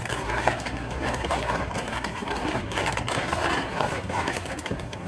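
Thin plastic bag crinkling and rustling in the hands as it is opened: soft, irregular crackles.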